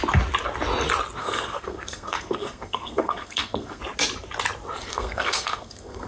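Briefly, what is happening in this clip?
Two people chewing and biting into noodles and chicken, eating with their hands: soft, irregular mouth noises with many small crunchy clicks.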